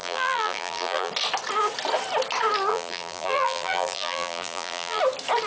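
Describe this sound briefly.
Newborn English Bull Terrier puppies crying.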